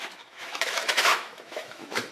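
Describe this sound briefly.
Clear plastic wrapping crinkling and rustling as flyscreen parts are handled and unwrapped from their bags, in irregular bursts.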